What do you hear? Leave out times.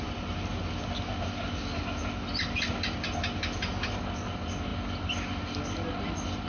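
Small birds chirping in short, high, rapidly repeated notes over a steady low hum.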